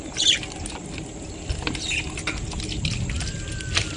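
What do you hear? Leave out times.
Steady low rumble with scattered light taps and rustles from fishermen handling a nylon ring net and small fish in a wooden boat.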